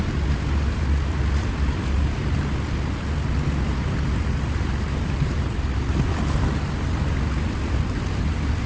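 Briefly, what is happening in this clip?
Steady, even rush of a fast-flowing river.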